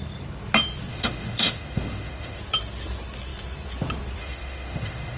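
Metal kitchen knife clinking against the rim of a small sauce bowl: three sharp, ringing clinks about half a second in, the third the loudest. After them come a few faint ticks of a spoon stirring the dipping sauce in the bowl.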